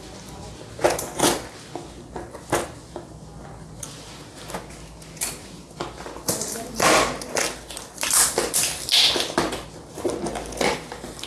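A taped cardboard box being cut open with scissors: irregular snips, scrapes and crinkling of packing tape and cardboard, loudest in a run of sharp scrapes about halfway through.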